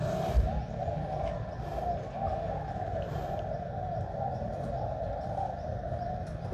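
Pigeons cooing continuously, several at once, with a few light taps over them.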